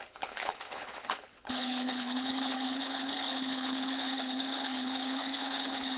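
Clicks and rustling of a coffee bag being handled. About two seconds in, a small electric motor starts abruptly and runs steadily with a constant whirring hum.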